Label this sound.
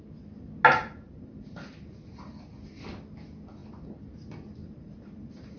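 fork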